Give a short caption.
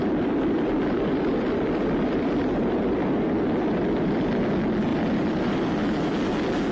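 Rocket engine of the SpaceX Starship SN5 prototype, a single Raptor, firing during its hop: a loud, steady, unbroken rumbling rush of exhaust noise.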